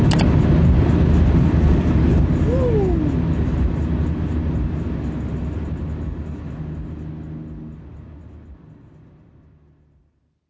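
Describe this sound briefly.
2018 BMW F80 M3's twin-turbo inline-six, stage 2 tuned, heard from inside the cabin accelerating with rising pitch.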